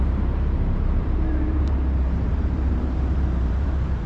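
Steady wind rumbling on the microphone over the even wash of ocean surf.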